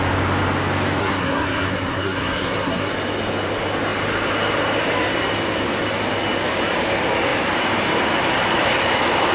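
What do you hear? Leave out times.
Boeing 777-200ER airliner taxiing, its jet engines running with a steady rushing hum and a thin high whine.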